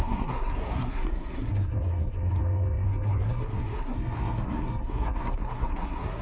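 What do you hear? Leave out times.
Toyota AE86's 4A-GE twin-cam four-cylinder engine droning at highway speed with road noise.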